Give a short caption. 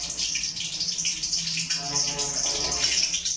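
Hot cooking oil sizzling in a pan, a steady hiss with fine crackles throughout.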